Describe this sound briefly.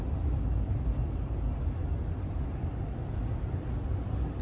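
Steady low rumble of city traffic, an even background hum with no single vehicle standing out, and a couple of faint ticks.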